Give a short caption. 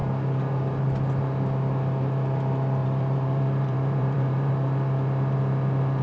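Cabin noise of a Honda S2000 with a Mugen catback exhaust cruising steadily at about 30 mph: a steady low engine and exhaust drone. The interior has been sound-deadened with butyl mat and Thinsulate, and the cabin measures under about 75 dB.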